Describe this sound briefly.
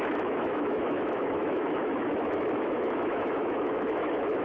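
Subway train running, a loud, steady, unbroken noise with no change through the whole stretch.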